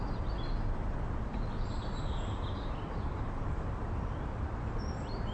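Steady rushing outdoor background noise with small birds chirping briefly a few times, more often near the end.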